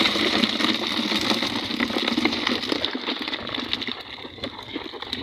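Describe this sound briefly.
A netful of small fish, mostly rabbitfish (danggit), tipped from a fish-trap net into a plastic crate.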